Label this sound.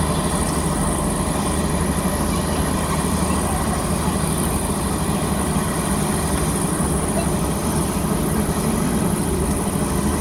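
boat engine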